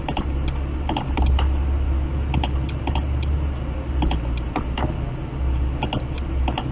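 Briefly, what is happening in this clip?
Scattered sharp clicks from a computer's mouse and keys, often two or three close together, as curve nodes are placed by hand. They sit over a low steady hum.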